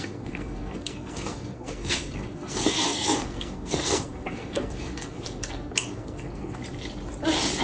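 Noodles being slurped from a bowl in several short bursts, the longest near the end, with chopsticks clicking against porcelain bowls.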